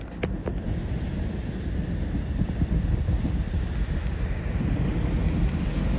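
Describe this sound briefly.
Strong wind buffeting the microphone on a beach.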